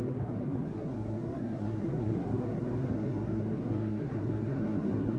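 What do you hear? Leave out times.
Steady cabin noise of an Airbus A330-300 airliner in flight, a constant rush with a faint even hum.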